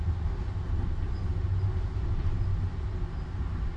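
Steady low rumble of a tram running along its rails, heard from on board.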